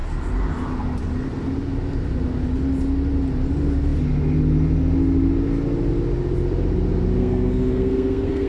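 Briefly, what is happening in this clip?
Diesel bus engine and driveline heard from inside the passenger saloon, pulling up through the gears.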